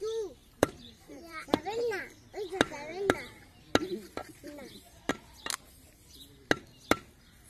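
Cleaver chopping goat meat on a wooden log chopping block: about nine sharp chops at irregular intervals.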